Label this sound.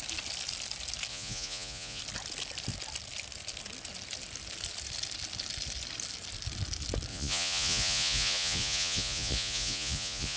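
frying food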